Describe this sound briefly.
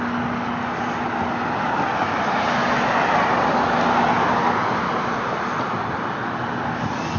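Passing road traffic: the tyre and engine noise of cars swells and fades a couple of times over a steady low hum.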